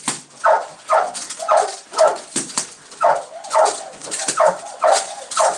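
Young Belgian Malinois barking over and over, about two short barks a second, with a few sharp clicks or knocks among the barks.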